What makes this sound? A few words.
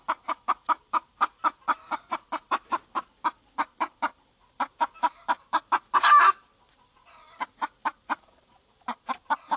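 chicken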